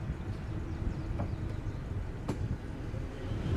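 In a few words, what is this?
vehicle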